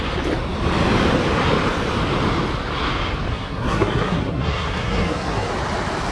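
A steady rushing noise, swelling slightly now and then.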